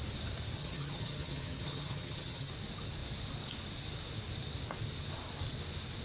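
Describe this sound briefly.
Night crickets chirring in a steady high-pitched chorus over a low steady rumble, with a few faint ticks.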